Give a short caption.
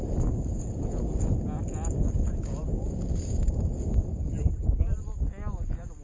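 Wind buffeting the microphone.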